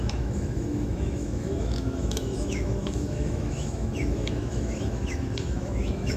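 Front brake master cylinder of a 2008 Harley-Davidson Fat Bob being pumped by hand to fill its bores with DOT 4 fluid: a string of short squeaks and a few light clicks from the piston and lever, over a steady low hum.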